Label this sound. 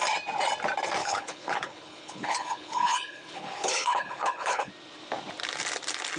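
dishes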